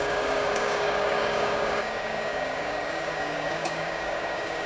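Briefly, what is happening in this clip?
Water at a rolling boil in a stainless steel pot on an induction hob, a steady rushing bubbling with a thin steady whine under it. There are a few light clicks of a wire strainer against the pot.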